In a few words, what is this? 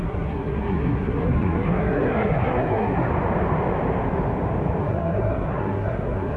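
jet airliner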